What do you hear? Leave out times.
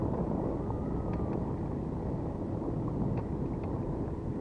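Strong wind buffeting the microphone in a steady, rumbling rush over choppy river water.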